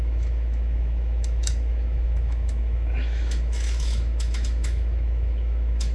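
A few sharp small clicks and a brief scraping rustle of a screwdriver and screws being handled on an opened laptop's chassis, over a steady low hum.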